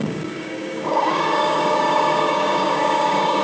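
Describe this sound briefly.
CNC milling machine's spindle and end mill cutting into a plastic spool of brass wire.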